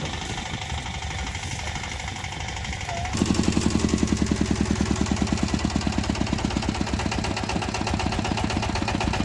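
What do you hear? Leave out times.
VST Shakti walk-behind power tiller's single-cylinder diesel engine running under load as it tills the soil, with a rapid, even beat.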